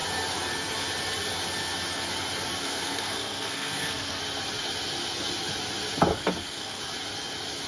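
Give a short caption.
Large vertical sawmill band saw running steadily as it rips a teak log into planks, a continuous even noise of the blade cutting through the wood.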